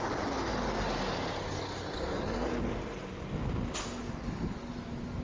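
Road traffic: a vehicle passes close by and its noise fades over the first two seconds, with engines running on the street and a short sharp hiss about four seconds in.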